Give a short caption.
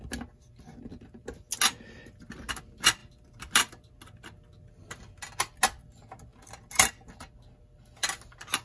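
Irregular small metallic clicks and knocks as a clock movement is handled and fitted into its wooden case, with soft rustling of handling between.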